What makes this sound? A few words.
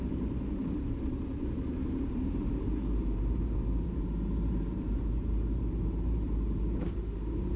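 excavator engine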